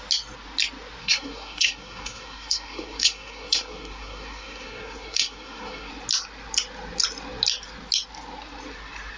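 A person chewing fried chicken momo close to the microphone: a string of sharp, crisp mouth clicks and crunches, roughly one to two a second.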